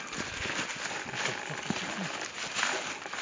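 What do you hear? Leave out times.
Dry fallen leaves crunching and rustling as people and dogs move through leaf litter on foot, with faint voices in the background.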